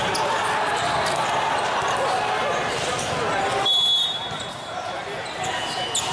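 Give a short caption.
Echoing din of a crowded volleyball tournament hall: many voices talking and calling over one another, with scattered thuds of volleyballs being hit and bouncing.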